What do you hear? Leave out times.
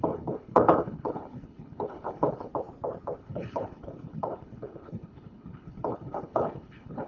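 Stylus tapping and scratching on a pen-display screen during handwriting: quick, irregular clusters of taps and scrapes.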